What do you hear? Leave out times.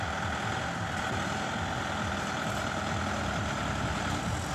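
Diesel tractor engines of a Kubota MU5501 and a Swaraj 744 straining under full load in a tug-of-war pull, a steady heavy drone.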